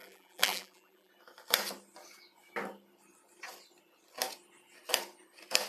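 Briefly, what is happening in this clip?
Knife chopping baby corn on a ceramic plate.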